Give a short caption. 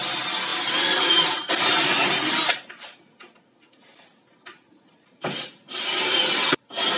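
Square pine legs and a laminated chipboard tabletop being slid and fitted together on a wooden workbench.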